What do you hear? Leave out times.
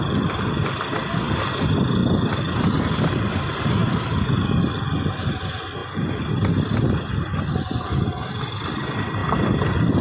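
Motor scooter running while being ridden, with its engine noise mixed with wind buffeting the microphone in a steady, fluctuating rumble.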